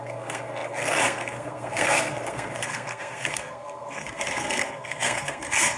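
Newspaper wrapping crinkling and rustling as it is pulled open by hand, in irregular bursts, with louder crumples about a second in, at two seconds and near the end. A faint steady hum lies underneath.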